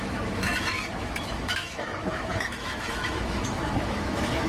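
Steel spatulas clinking and scraping against a large, wide, flat pan of oil: a handful of sharp metallic clinks spread through a few seconds, over a steady low background noise.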